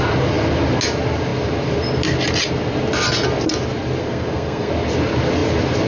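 A metal spoon clinking against dishes a few times in short bursts, over the steady hum of kitchen machinery.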